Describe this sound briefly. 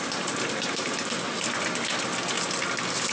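Bacon sizzling and crackling in hot grease in a frying pan.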